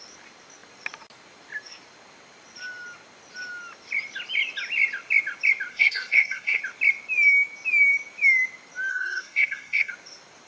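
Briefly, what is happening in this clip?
Corrupião (campo troupial) singing.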